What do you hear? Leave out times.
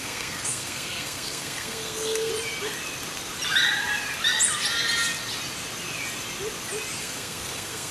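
Several birds chirping and singing in a forest over a steady hiss of light rain, with a faint steady high insect buzz.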